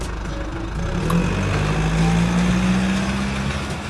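Toy remote-control car driving off across concrete: a steady engine-like hum that swells after about a second and fades as it pulls away.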